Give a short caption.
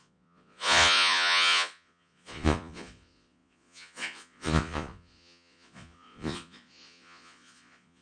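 Cordless drill-driver run in short bursts, its motor whining up and slowing down as it backs out the bolts holding a small motor. Between the runs come light metal clicks and clinks of parts being handled.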